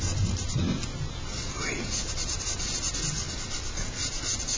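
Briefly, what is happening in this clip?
Charcoal stick scratching and rubbing on drawing paper in many short, repeated shading strokes.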